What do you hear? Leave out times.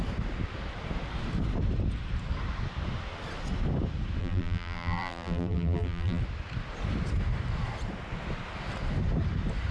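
Strong, gusty wind buffeting the microphone.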